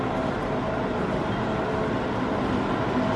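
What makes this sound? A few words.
machine hum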